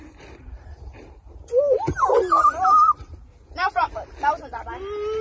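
Children's voices calling out and shouting without clear words. The loudest is a long, sliding call about one and a half to three seconds in, with more short calls near the end.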